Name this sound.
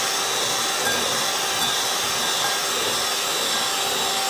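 hand mixer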